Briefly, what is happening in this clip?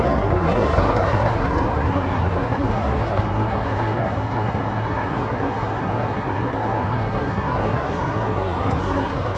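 Steady rush of fast river current.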